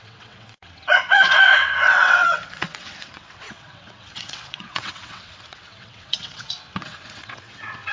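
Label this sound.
rooster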